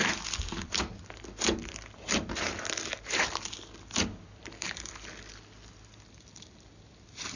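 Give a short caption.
Hands squeezing, folding and stretching a thick pastel slime mixed with clay and small foam beads, giving irregular runs of sharp clicks and pops.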